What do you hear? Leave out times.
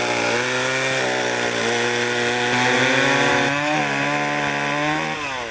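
Two-stroke petrol chainsaw starting up and running at full throttle as it cuts wood, its pitch dipping and wavering under load.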